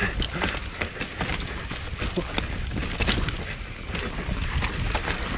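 A 29er enduro mountain bike rolling down a rough forest trail, heard from a helmet-mounted camera: a steady rumble of tyres and wind on the microphone, broken by frequent clicks and rattles from the bike over roots and rocks.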